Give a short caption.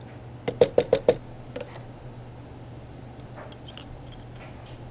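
Hard plastic pieces clicking as they are handled.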